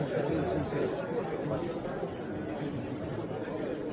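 Several people talking at once: overlapping, indistinct conversational chatter.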